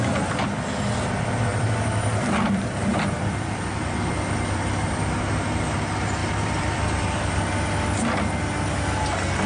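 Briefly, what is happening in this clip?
Komatsu PC200-8 hydraulic excavator working its bucket into the dirt: the diesel engine runs steadily under load with a steady hydraulic whine, and a few sharp metallic clanks come from the bucket and tracks.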